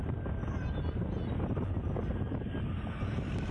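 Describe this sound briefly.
A vehicle driving along a rough dirt track.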